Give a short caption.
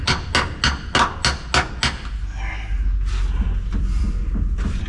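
A big flat screwdriver tapping and knocking at a battery's cable clamp and post.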